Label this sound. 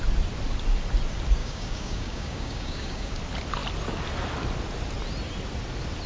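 kayak paddle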